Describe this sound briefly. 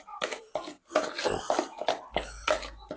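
Metal spoon stirring and beating thick blended bean batter for akara in a bowl.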